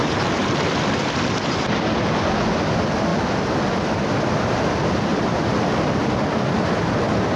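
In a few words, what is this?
rain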